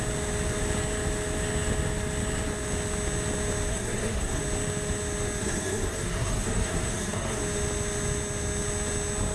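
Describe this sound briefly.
Motor and propeller of a radio-control FPV plane running steadily in flight, picked up by the onboard camera with a rushing wind hiss.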